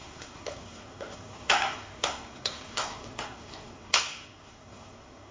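Sharp plastic clicks and knocks, about nine of them at uneven intervals, two loudest near two and four seconds in, as AA batteries and the battery cover are worked back into a drone's handheld controller. The cover is fiddly to refit over the batteries.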